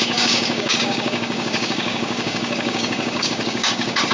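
Boat engine running steadily with a rapid, even knocking beat and a low hum, with a few sharp clicks or knocks over it, loudest about a second in and near the end.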